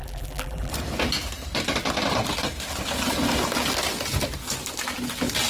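A derailed coach's bogie shifting on wooden packing during rerailing: repeated cracks, creaks and clicks of splintering wood and metal over a low steady rumble.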